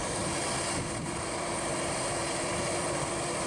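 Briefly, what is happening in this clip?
Boeing 777F freighter's twin GE90 turbofan engines at takeoff thrust: a steady, loud jet roar with a high whine as the aircraft rolls, lifts off and climbs away.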